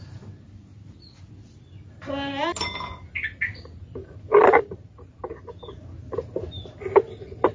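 Several sharp clicks and clinks, the loudest about four seconds in and three more in quick succession near the end. Faint bird chirps come before them, and a short rising squeal about two seconds in.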